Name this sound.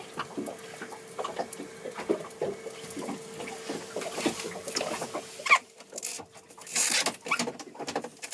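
water lapping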